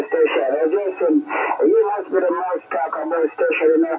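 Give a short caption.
A distant station's voice received over single-sideband on the 11-metre band, coming from a Xiegu G90 HF transceiver's speaker.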